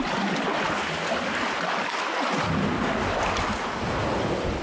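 Water splashing and sloshing as double-bladed kayak paddles dip into calm sea water around an inflatable kayak, a steady wash of water sound that swells a little about halfway through.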